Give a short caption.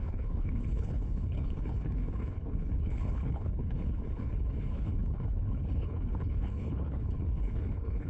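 Strong wind buffeting the microphone: a loud, steady low rumble with no let-up.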